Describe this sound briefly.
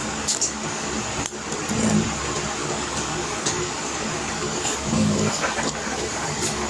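Small sharp plastic clicks and taps from handling the opened switch housing of a clip fan, over a steady background hiss.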